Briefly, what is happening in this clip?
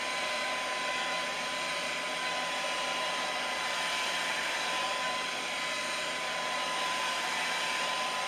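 Hair dryer blowing steadily with a constant whine, drying freshly airbrushed iridescent gold paint on a crankbait.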